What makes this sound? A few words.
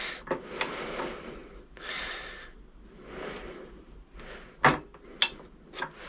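breathing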